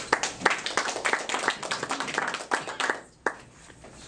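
A small audience clapping in a short round of applause that thins out about three seconds in, with one last clap after it.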